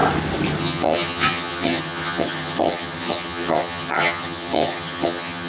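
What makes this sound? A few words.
spoon and bowl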